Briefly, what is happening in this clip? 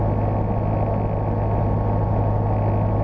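Sting light sport airplane's engine and propeller droning steadily on final approach to landing, heard from inside the cockpit.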